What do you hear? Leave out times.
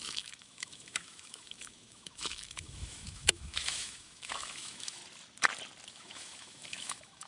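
Shallow muddy stream water sloshing and splashing irregularly as hands grope through it and the mud.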